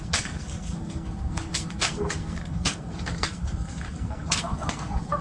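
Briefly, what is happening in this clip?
Backyard hens making a few short, soft clucks, among many sharp ticks and taps scattered irregularly, over a steady low rumble.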